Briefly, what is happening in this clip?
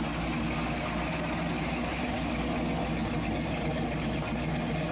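1968 Chevrolet Camaro SS V8 idling steadily through a loud exhaust.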